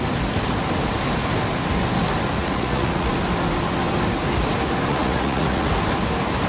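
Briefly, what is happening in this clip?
Steady, loud rushing of wind on the microphone during a ride, with the vehicle's running mixed in underneath.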